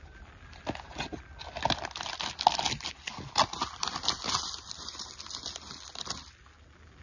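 A packet being handled and torn open: crinkling and tearing with many crisp little clicks, busiest from about one and a half seconds in, stopping about a second before the end.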